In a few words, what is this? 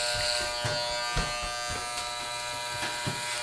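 hair clippers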